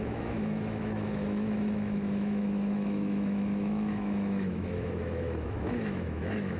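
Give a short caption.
Studded-tyre race motorcycle engine running hard on an ice oval, its pitch rising and falling with the throttle through the turns.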